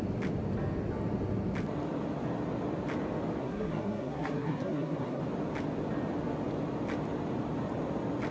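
Steady airliner cabin noise in flight: the even roar of the engines and air rushing past the fuselage, heard inside the cabin. Faint short clicks come about every second or so over it.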